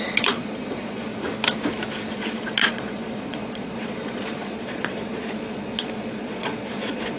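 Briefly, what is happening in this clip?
Scattered sharp clicks and taps of a small 3D-printed plastic scissor lift being handled and pried at while its printed-together sides are still a little stuck. A steady low hum runs underneath.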